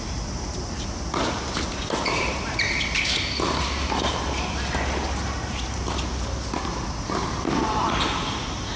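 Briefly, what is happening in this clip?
Tennis balls struck by rackets during a doubles rally.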